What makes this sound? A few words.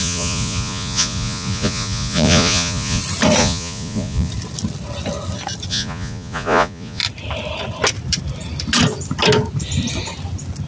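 grilling steak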